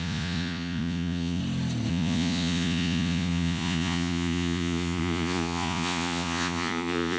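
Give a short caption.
Polaris Outlaw 525 quad's KTM single-cylinder four-stroke engine revving under way, its pitch climbing and dropping over and over as the rider accelerates and backs off.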